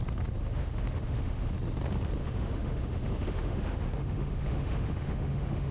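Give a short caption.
Motorcycle engine running at a steady cruise under heavy wind noise on the microphone.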